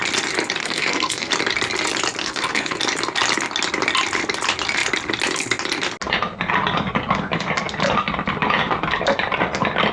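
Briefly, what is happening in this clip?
Many marbles rolling through the grooves of a wooden Cuboro marble run: a steady rolling rattle packed with clicks as the marbles knock against the wooden blocks and against each other.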